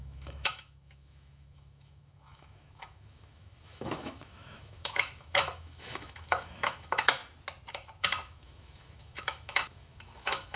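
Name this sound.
hand tools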